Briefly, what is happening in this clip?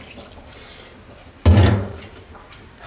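Dishes, pots and utensils clattering and clinking.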